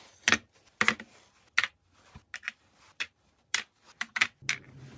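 Light clicks and taps of resin garage-kit parts being handled and set down one by one on a hard board, about a dozen at irregular intervals.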